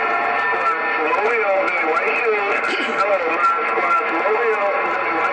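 Received audio from a President HR2510 radio on 27.085 MHz: faint, garbled voices of distant stations in a thin, tinny band, overlaid by several steady heterodyne whistles.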